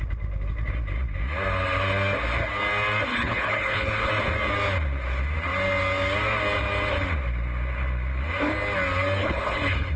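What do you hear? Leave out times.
Yamaha Superjet stand-up jet ski's two-stroke engine revving up and down again and again as the craft is thrown through turns, with rushing water and spray on the hood-mounted camera.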